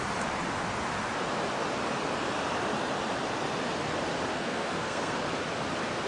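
Steady, even rushing noise, like flowing water, with no distinct events.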